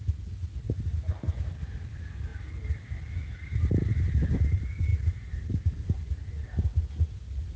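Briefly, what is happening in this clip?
Sports-hall ambience at a power wheelchair football match.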